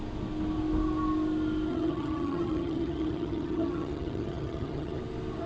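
Inside a Hokuso Railway 9100 series commuter train standing at a platform: a steady hum from the car's onboard equipment over a low rumble, with faint wavering tones above it.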